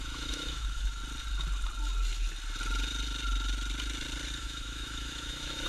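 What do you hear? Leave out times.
KTM 450 EXC enduro motorcycle's single-cylinder four-stroke engine running while the bike is ridden, its sound swelling and dipping repeatedly with the throttle.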